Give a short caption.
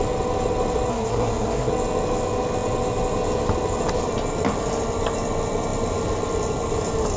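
Electric pottery wheel motor running with a steady hum.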